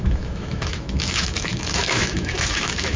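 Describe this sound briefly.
A trading card pack's wrapper crinkling and crackling as gloved hands handle and open it.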